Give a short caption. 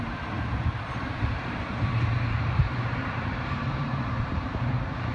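Amtrak passenger train pulling away on the tracks below.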